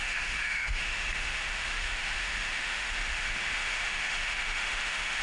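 Heavy rain pouring down steadily, a dense even hiss of a tropical downpour.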